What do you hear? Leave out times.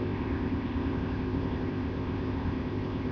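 Steady low mechanical hum with a fixed low tone, like a fan or other running appliance in the room.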